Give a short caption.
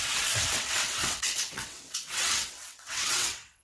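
Irregular plastic knocks and clatter as a toy remote-control stunt car is handled and bumped on a laminate floor.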